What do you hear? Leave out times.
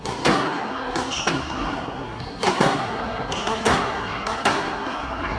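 Squash rally.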